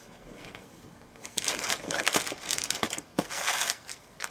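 Snack packaging crinkling and rustling as it is handled and pulled out of the box, starting about one and a half seconds in, with a short pause near the end.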